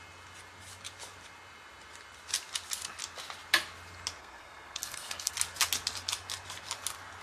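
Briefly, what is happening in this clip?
Hands handling trading-card packaging.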